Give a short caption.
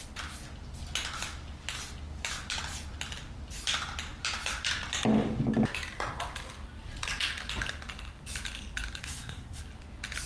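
Aerosol spray-paint cans hissing in many short bursts as they coat a rifle.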